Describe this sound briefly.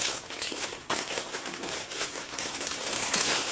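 Clear plastic packing bag crinkling irregularly as crochet pieces are handled and pushed into it.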